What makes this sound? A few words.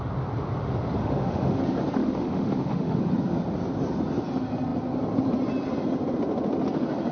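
freight train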